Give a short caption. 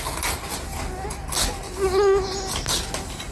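Several rabbits crunching biscuits off a steel plate: a dense run of quick, irregular crunchy clicks.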